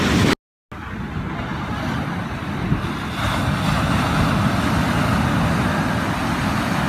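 Wind buffeting the microphone over the steady wash of surf, with a sudden brief dropout to silence about half a second in.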